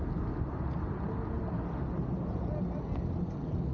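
Steady low rumble of riding an electric bike: wind on the microphone and tyre noise, with faint voices in the background.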